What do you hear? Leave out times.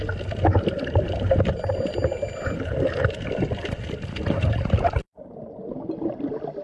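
Muffled underwater sound picked up by a camera below the surface: a continuous rushing, gurgling water rumble. It breaks off abruptly several times and starts again.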